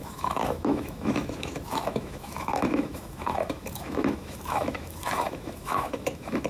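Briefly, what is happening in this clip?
A mouthful of dry white clay being chewed close to the microphone.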